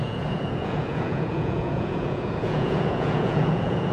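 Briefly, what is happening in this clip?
New York City subway train approaching the station through the tunnel, its rumble growing steadily louder.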